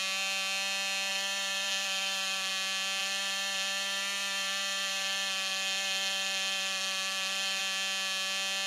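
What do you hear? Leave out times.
Cox .049 two-stroke glow engine running with its propeller spinning, a loud, steady, high-pitched buzz.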